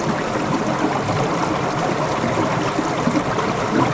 When winter is real winter! Small rivers and streamlets are entwined in ice. There is some little opening just under the passenger's bridge. Dougle recording: first part - omni mics, the second part - omni with geophone on ice.